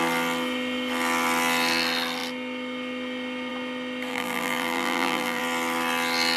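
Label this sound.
woodworking machine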